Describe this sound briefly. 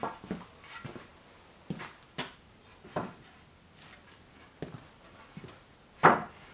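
Freshly sawn, wet ash boards being stacked on a shelf: a series of irregular wooden knocks and clacks as the boards are set down on the pile.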